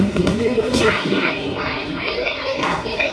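Several children talking and squealing excitedly over one another, with wrapping paper rustling and tearing as they pull it off a parcel.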